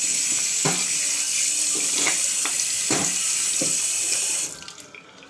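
Bathroom sink tap turned on and running steadily, then shut off just before four and a half seconds in, while teeth are rinsed after brushing. A few short sharp sounds stand out over the running water.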